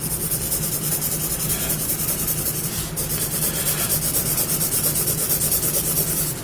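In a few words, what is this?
marker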